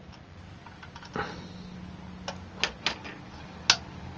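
A handful of faint, sharp clicks and taps from a small precision screwdriver driving the last screw into a model locomotive tender and being put down, spread irregularly over a few seconds.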